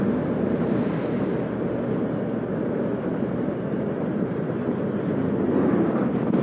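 Steady drone of a Suzuki GSF1250 Bandit's inline-four engine at road speed under wind rush, with one short knock near the end.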